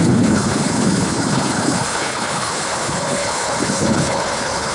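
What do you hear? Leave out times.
DB class 23 steam locomotive 23 071 standing ready to depart, its steam hissing steadily.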